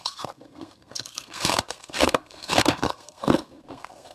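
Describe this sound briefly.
Freezer frost being bitten and chewed close to a clip-on microphone: a dense run of sharp crunches.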